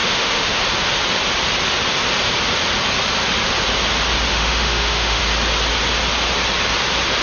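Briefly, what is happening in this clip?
Steady rush of water falling over a small waterfall, an even hiss without a break.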